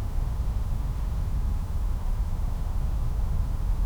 23:03 Berlin, Tempelhofer Feld